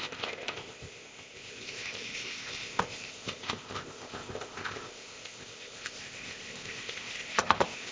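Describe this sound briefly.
Water pouring and splashing into a top-loading washing machine's drum over the clothes, with handling clicks.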